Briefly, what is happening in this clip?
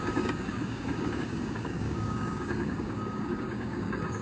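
Caterpillar D5R2 XL bulldozer diesel engines running steadily as the dozers work dirt.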